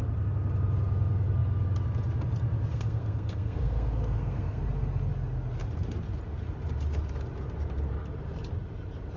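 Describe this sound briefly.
Semi truck's diesel engine running with a low rumble that swells and eases, heard from inside the cab while driving, with a few faint clicks and rattles scattered through it.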